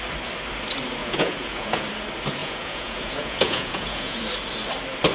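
Sparring in a martial arts class: sharp slaps and thuds of kicks, strikes and feet landing, three of them louder than the rest, over a steady hiss.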